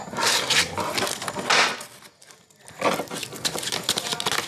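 Playing cards being handled on a wooden bench: rustling and light clicks, with one sharp slap a little under two seconds in.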